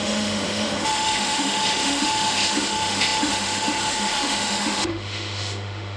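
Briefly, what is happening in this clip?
Handheld shower spraying water against the tiled walls and glass screen, a steady rushing hiss as soapy cleaner is rinsed off.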